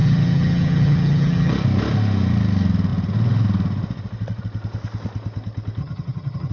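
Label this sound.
ATV engine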